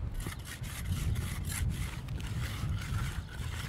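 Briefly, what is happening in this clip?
Steel hand edger scraping along the edge of wet, freshly poured concrete in short, irregular strokes.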